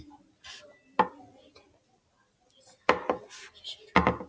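Sharp knocks and taps of a plastic rolling pin and hands against a wooden tabletop while fondant is rolled and handled, several at uneven spacing, some in quick pairs, with light rubbing between.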